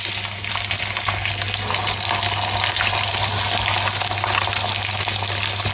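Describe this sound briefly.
Hot oil sizzling around sun-dried mackerel deep-frying in a wok.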